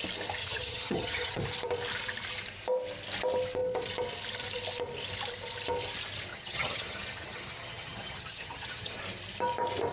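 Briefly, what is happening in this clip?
Tap water running into a kitchen sink while a frying pan is washed by hand, with knocks and clatter of the pan at intervals.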